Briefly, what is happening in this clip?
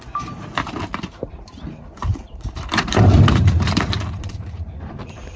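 Scattered knocks and scuffs.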